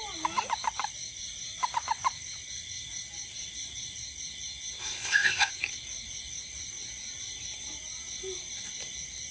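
A handheld toad giving short chirping calls: two quick runs of four or five pulses in the first two seconds or so, then a louder, rising call about five seconds in, over a steady insect chorus.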